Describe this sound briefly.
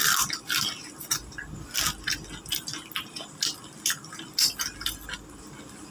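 Close-miked eating sounds of people chewing KFC fried chicken by hand: irregular crunches, wet chewing and smacking clicks.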